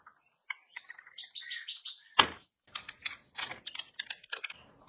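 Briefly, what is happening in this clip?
Scattered sharp clicks and knocks of a screwdriver and hands on the metal casing and pulley of an old car alternator being taken apart. Over them come repeated short bursts of rapid, high chattering trills.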